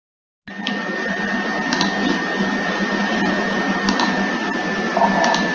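Steady background hiss with a thin, high, constant whine, starting just under a second in, with a few faint clicks.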